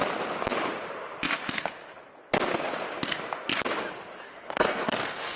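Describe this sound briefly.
Fireworks display.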